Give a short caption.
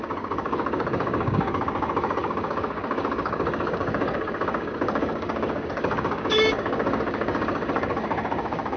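Eicher 485 tractor's three-cylinder diesel engine running steadily as it drives slowly over ploughed soil.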